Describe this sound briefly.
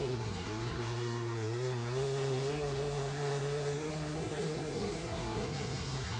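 Dirt-track modified race car's freshly rebuilt Maniac Racing engine at full throttle, heard from inside the car: its pitch holds high on the straights and drops and climbs again each time the driver lifts for a corner, several times over.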